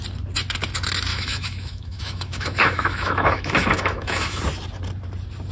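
Paper rustling and crinkling as an old folded paper brochure is unfolded and its pages turned by hand, with two sharper crackles about two and a half and three and a half seconds in.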